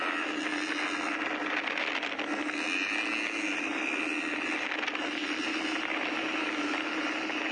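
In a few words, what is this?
quad bike engine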